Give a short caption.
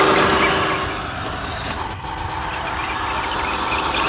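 Radio-controlled Mini Cooper model car driving past on asphalt: its electric motor whines and its tyres hiss, swelling as it comes by, fading.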